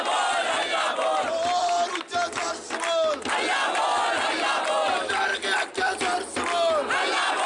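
A crowd of people shouting and chanting, many voices overlapping at once.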